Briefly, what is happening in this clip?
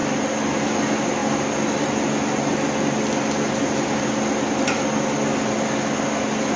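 Hot oil sizzling steadily in a frying pan as shallow-fried chicken cutlets are lifted out, over a steady low hum. A few sharp clicks of metal tongs against the pan.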